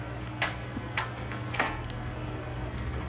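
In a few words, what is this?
knocks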